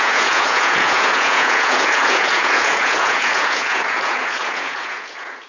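Audience applauding, fading out over the last two seconds and cutting off just before the end.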